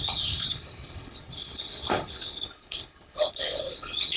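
Metal pots and bowls clinking and knocking as they are handled, a few sharp clinks about two seconds in and near the end, over faint high chirping.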